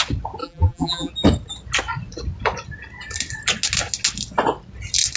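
Crisp deep-fried baby crabs cracking and crunching as they are pulled apart by hand and chewed. There is a dense run of sharp crackles about three and a half seconds in and another short burst near the end.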